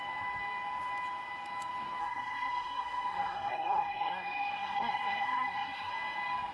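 Horn of the Mumbai Rajdhani Express's locomotive sounding one long, unbroken blast of two steady tones as the train approaches at speed.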